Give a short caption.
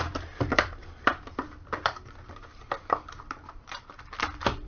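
Cardboard hockey card hobby box being unwrapped and opened by hand: irregular crackles, rustles and taps of wrapper and cardboard.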